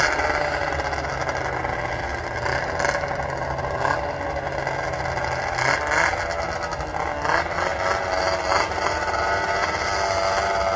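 Racing snowmobile engines running on an ice oval track, their pitch rising and falling as they accelerate and back off.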